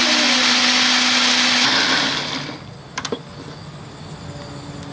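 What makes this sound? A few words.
blender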